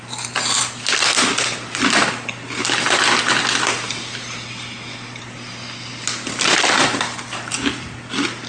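A snack bag rustling and crinkling in several short bursts as a hand reaches in and handles it, the loudest near the end, with some crunching of the puffed corn and rice snacks.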